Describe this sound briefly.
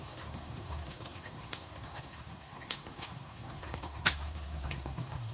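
Eggs deep-frying in hot oil: a steady sizzle with frequent sharp pops and crackles as the eggs crisp and brown.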